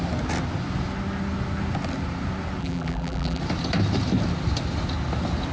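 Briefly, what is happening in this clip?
Excavator's diesel engine running steadily while it moves a sand-pumping barge over dry ground.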